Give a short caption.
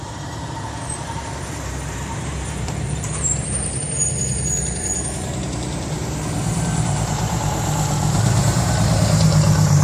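Diesel engines of a fire engine and a tower ladder truck pulling away.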